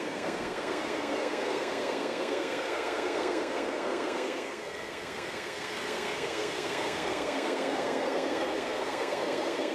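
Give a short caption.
Freight train passing.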